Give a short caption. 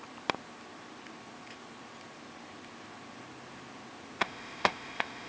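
Light, sharp clicks over faint room tone.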